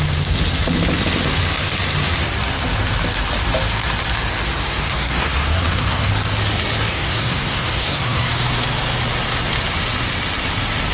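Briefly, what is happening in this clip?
Chopped onion and vegetables sizzling as they fry in oil in a nonstick frying pan, with a few knocks of a spatula stirring against the pan.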